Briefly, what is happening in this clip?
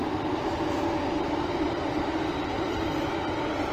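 Locomotive-hauled passenger train departing and rolling past close by: a loud, steady rumble of the coaches' wheels on the rails.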